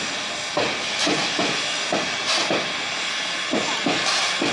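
Class 52 steam locomotive moving slowly, giving an exhaust chuff of hissing steam about every second and a half, with sharp, unevenly spaced knocks in between.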